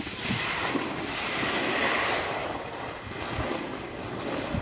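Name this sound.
snowboard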